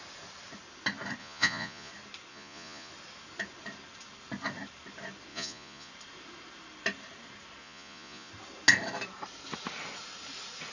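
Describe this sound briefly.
A spatula stirring and scraping in a cooking pot, knocking against its sides in many sharp clinks.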